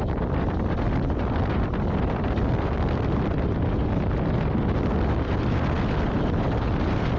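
Loud, steady wind buffeting a chest-mounted GoPro Hero 8's microphone during a fast straight ski descent at about 60–75 km/h, with the skis running over packed snow mixed in.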